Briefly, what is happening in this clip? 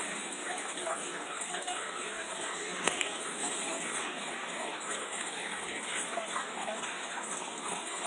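Aquarium water running steadily, a continuous trickle and splash with a low even hum underneath, typical of a tank's filter or aeration.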